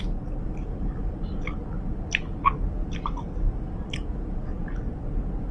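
Close-miked gum chewing: Big League Chew bubblegum giving short, irregular mouth clicks and smacks, one or two a second, over a steady low rumble of a city bus.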